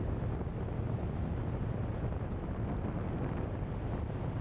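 Steady wind rushing over the microphone of a Yamaha Drag Star 1100 V-twin motorcycle cruising at a constant speed, with the engine's low drone underneath.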